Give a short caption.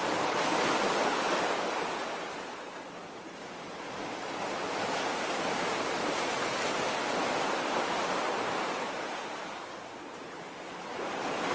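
Sea waves washing against concrete breakwater blocks.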